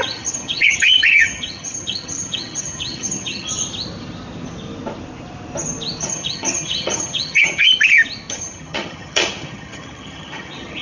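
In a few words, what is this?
bulbul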